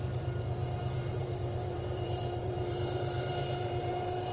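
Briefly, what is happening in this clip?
Loaded coal hopper cars rumbling past on the rails, under a steady high whine from a GE diesel locomotive that holds one pitch throughout.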